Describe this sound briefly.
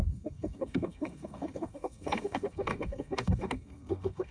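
Ameraucana chickens clucking in a breeding pen.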